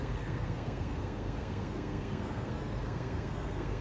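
Steady low hum with an even rushing noise throughout, the constant background of the room.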